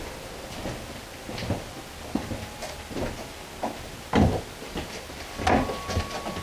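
Footsteps and scattered knocks of people walking through a corridor towards a staircase, with two louder thumps about four and five and a half seconds in.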